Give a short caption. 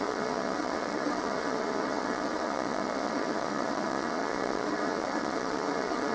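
Cooling fans of a Bay Networks 28115/ADV network switch running during boot-up: a steady, loud whir with a faint hum tone that drops in and out.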